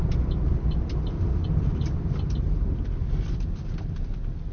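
Low rumble of road and engine noise heard inside the cabin of a Chevrolet Aveo 1.6 hatchback braking to near walking pace. The rumble fades over the last second or so as the car slows.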